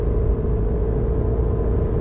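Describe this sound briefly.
A Jeep Renegade driving, with steady engine and road noise. A humming tone in the noise drops out and comes back a few times.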